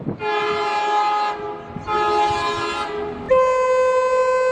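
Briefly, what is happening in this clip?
Irish Rail train horns: a series of separate blasts from different trains, cut one after another.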